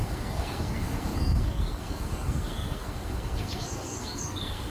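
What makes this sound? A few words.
birds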